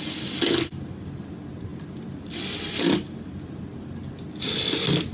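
Cordless impact driver run in three short bursts about two seconds apart, driving screws back in as a speaker cabinet is reassembled.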